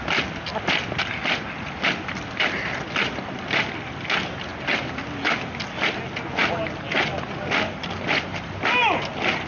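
Massed soldiers' boots striking paving stones in unison while marching in step, a sharp crack nearly twice a second. A brief call rises and falls in pitch near the end.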